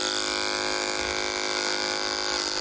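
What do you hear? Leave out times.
Electric horse clippers running with a faint, steady buzz while trimming the hair on a horse's muzzle and chin.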